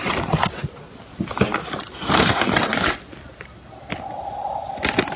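A sheet of paper rustling and crinkling as it is handled, in several short bursts.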